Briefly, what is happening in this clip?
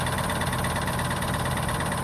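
Diesel engine running steadily as a 1948 GMC Silversides bus with a Detroit Diesel 6-71 two-stroke rolls slowly onto a truck scale.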